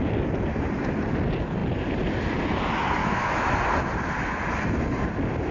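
Boeing 777-200ER's twin General Electric GE90 turbofans at takeoff power during the takeoff roll: a steady jet roar, with a higher rushing tone that swells about halfway through as the aircraft nears.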